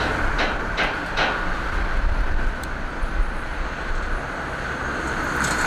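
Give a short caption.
Street traffic on a busy city road: cars and a pickup passing.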